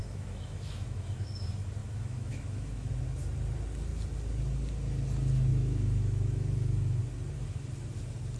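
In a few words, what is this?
rumble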